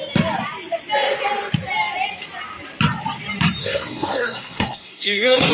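A volleyball being struck by players' hands during a rally, about five sharp slaps a second or so apart, with players' voices and shouts around them.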